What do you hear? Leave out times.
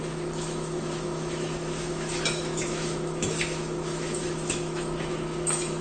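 A metal fork clicking and scraping on a plate, with scattered short clicks and mouth sounds of eating, over a steady low hum.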